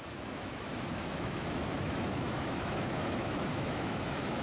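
Ocean surf breaking on a rocky shore: a big wave's rush swells over about the first second, then holds as a loud, steady wash of water.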